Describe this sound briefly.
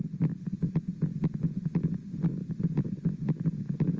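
Needle EMG loudspeaker audio from the abductor digiti minimi muscle: a steady low hum with a rapid, steady train of sharp pops from motor units firing repeatedly as doublets, triplets and singlets, with subtle myokymic discharges in the background.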